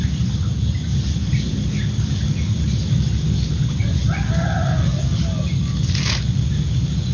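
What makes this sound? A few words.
animal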